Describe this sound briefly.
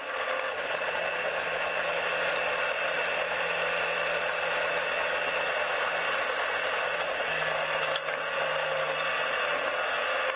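Small dirt-track race car's engine heard from inside the cockpit under a loud, steady rattle and track noise.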